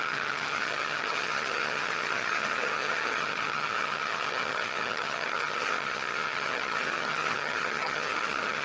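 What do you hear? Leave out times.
Steady rush of wind and road noise from a vehicle cruising along a highway, picked up by a camera mounted on the moving vehicle. The level stays even throughout, with no revving.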